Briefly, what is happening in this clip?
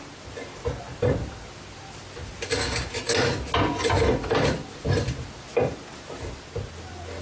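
Steel parts and tools of a homemade press being handled and fitted: scattered metal clinks, knocks and clanks.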